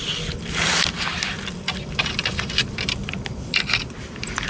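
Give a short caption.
Small irregular clicks and scrapes of fishing tackle being handled.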